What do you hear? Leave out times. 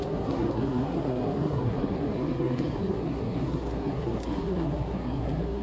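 Car engine and tyre-road noise heard from inside the cabin while driving.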